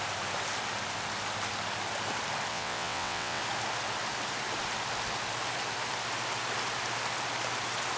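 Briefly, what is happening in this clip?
Floodwater rushing across a dirt road and spilling over its edge in white-water rapids: a steady, even rush of water. A faint low steady hum runs underneath.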